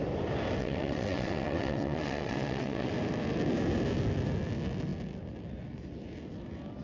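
A Lockheed F-35B's single Pratt & Whitney F135 jet engine at takeoff power as the jet rolls down the runway and lifts off. The jet noise swells to its loudest about three and a half seconds in, then falls away as the aircraft climbs out.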